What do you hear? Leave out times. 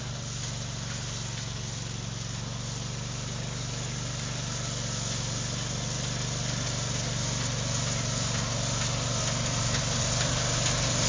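Engine of a walk-behind two-wheel motor mower running steadily while it pushes hay with a front-mounted hay pusher.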